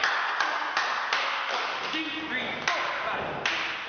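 Tumbling pass on a sprung gym floor: hands and feet strike the mat in a quick run of sharp slaps and thuds, about three a second, then two more impacts a little later. Brief voices come in between.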